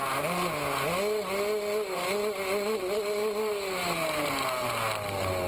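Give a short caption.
Yamaha YZ125 two-stroke dirt bike engine, heard from on the bike, revving up and dropping back over and over as the rider works the throttle along the trail.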